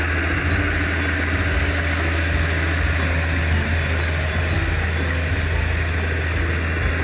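Ford 8010 tractor's diesel engine running steadily with a deep, even drone while it tills the flooded paddy field.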